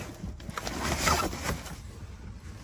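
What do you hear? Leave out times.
Thermal blanket being handled and pressed into place.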